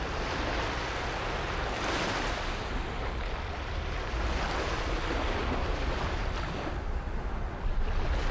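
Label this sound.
waves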